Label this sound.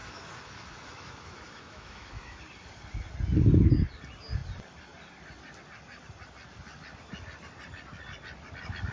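duck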